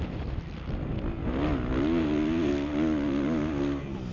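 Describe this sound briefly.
Kawasaki motocross bike's engine heard from on board, revving up and down as the rider works the throttle around a dirt track.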